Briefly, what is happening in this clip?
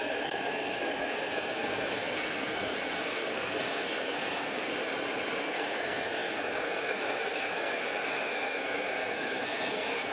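Hand-held MAPP gas torch burning steadily, its flame making a loud, even rushing noise as it heats a copper boiler end cap for silver soldering.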